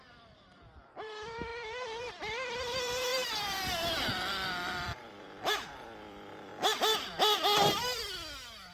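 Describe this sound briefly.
TLR 8ight XT nitro truggy's small glow engine revving hard in a high whine, the pitch sweeping up and down as the throttle is blipped, dropping away in short gaps between bursts. A few sharp knocks come through early on.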